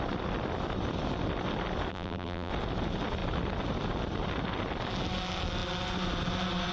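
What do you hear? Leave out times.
Steady loud rushing noise from a Yuneec Typhoon H hexacopter drone in flight, its rotor wash and wind buffeting the microphone.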